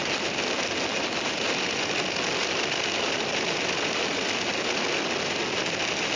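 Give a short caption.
Steady engine, wind and road noise of a vehicle cruising at an even speed, without gear changes or revving.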